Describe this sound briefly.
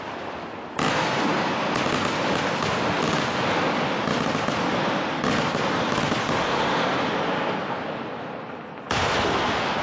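Aerial fireworks shells bursting overhead in a rapid, irregular barrage.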